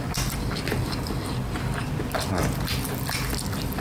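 Close-up chewing of juicy crispy fried chicken: wet mouth smacks and clicks scattered throughout, with a short hum from the eater about two and a half seconds in.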